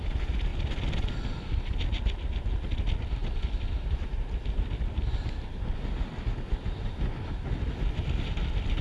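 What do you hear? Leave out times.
Wind buffeting an action camera's microphone high up on a crane mast: a loud, steady low rumble.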